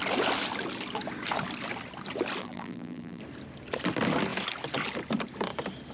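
A small hooked striped bass splashing at the surface beside a canoe as it is pulled in by the line, over steady water noise. The loudest splashing comes in a burst of a second or so about two-thirds of the way in.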